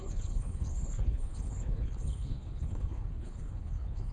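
Small birds chirping: a quick run of short, high, arching chirps over a steady low rumble of wind on the microphone.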